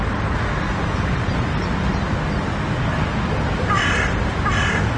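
Diesel locomotive engine running with a steady low rumble. A crow caws twice near the end, harsh calls under a second apart.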